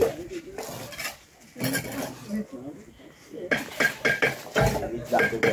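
Hollow ceramic bricks and masonry tools clinking and knocking as bricks are handled and laid. It is quiet at first, then a quick run of sharp strikes fills the second half.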